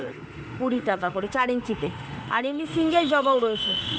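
People talking, over a steady background of road traffic.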